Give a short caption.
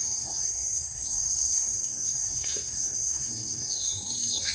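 Insects trilling steadily at a high pitch, with a few short chirps here and there and a low rumble underneath.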